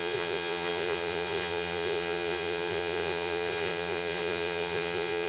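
Steady hum of a powered-on Geeetech I3A Pro 3D printer, with a constant mid-pitched tone. A few faint ticks in the first two seconds come from the control box's rotary push-knob being turned and pressed.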